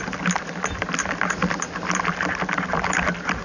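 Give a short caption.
Wire whisk beating a thick mango-purée, curry and olive-oil marinade in a stainless steel bowl: rapid, irregular clicking and scraping of the wires against the metal.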